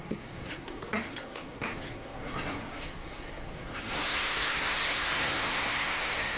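A few sharp knocks and scrapes as a wok of hot boiled brown sugar syrup is tipped onto a metal cooling table. About three and a half seconds in, a steady hiss starts suddenly and slowly fades while the hot syrup is stirred and spread on the sheet to cool.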